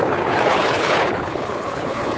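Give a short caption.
BMW R 1200 GS Adventure's boxer-twin engine running steadily at highway speed under heavy wind rush across the windscreen and microphone.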